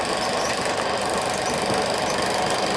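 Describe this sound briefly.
Eiki 16mm film projector running steadily, its motor and film-transport mechanism giving a continuous mechanical whirr over a steady low hum.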